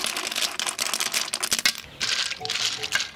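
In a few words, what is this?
snail shells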